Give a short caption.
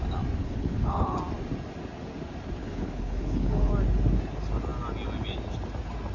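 Mazda Bongo van's engine and road rumble heard from inside the cab as it drives slowly, swelling now and then, with brief low snatches of voices.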